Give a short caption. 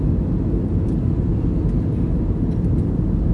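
Steady in-cabin noise of an Airbus A321 climbing after takeoff: engine and airflow noise heard at a window seat over the wing. It is deep and even, with a faint steady hum above it.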